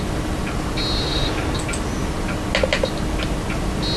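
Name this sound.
computer mouse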